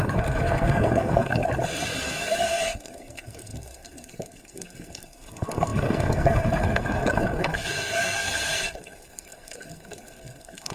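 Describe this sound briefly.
Scuba diver breathing through a regulator underwater.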